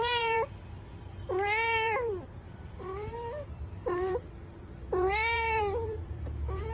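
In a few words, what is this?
cat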